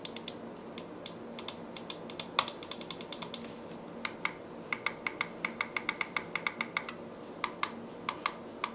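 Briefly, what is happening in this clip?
Buttons of a Delux M800 Pro gaming mouse being clicked: runs of quick, crisp clicks with pauses between them.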